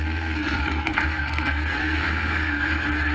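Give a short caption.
Crate V8 engine of a dirt late model race car at racing speed, heard from inside the cockpit. It runs loud and steady throughout.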